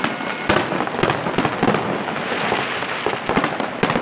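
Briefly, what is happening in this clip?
Aerial fireworks display: a dense, irregular run of sharp bangs and crackles from bursting shells.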